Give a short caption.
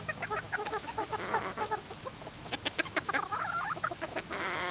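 Backyard hens clucking close by in short, scattered bursts.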